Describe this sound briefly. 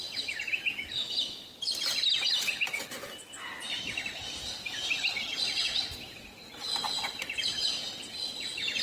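Wild birds calling and chirping repeatedly in the bush.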